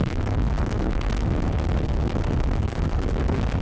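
Yamaha Vixion 150 cc single-cylinder motorcycle cruising at just over 100 km/h and still gaining speed. Wind noise on the handlebar-mounted microphone is the main sound, a steady, heavy rush with the engine underneath.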